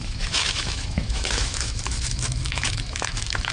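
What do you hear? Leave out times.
A foil-lined Pop Rocks candy packet being crinkled and torn open by hand: a long run of irregular crackles and sharp tearing rips.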